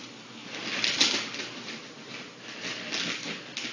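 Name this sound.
wrapping paper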